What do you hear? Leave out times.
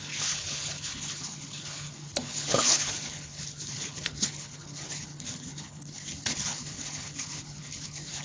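Metal spoon stirring and scraping thick lotion cream in a ceramic bowl, with plastic gloves crinkling, a tube being squeezed, and occasional small clicks of the spoon on the bowl. A steady low hum runs underneath.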